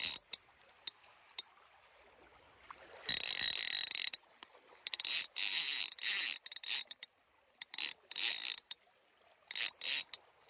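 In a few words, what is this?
fishing reel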